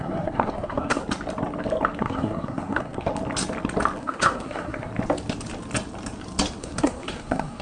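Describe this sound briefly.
An egg frying in hot oil in a nonstick pan.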